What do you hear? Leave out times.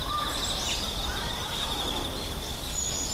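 Outdoor woodland ambience.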